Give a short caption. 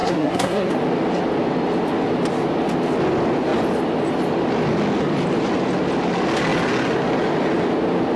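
Steady drone of a B-17 bomber's four radial piston engines in flight.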